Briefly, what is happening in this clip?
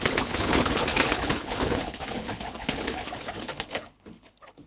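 Teddy pigeons flapping and scuffling on a wooden perch.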